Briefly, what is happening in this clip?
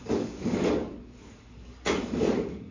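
Painted sheet-steel sliding-door panel of a steel wardrobe being lifted out of its cardboard packing, knocking and scraping against the cardboard and the other panels in several separate bumps.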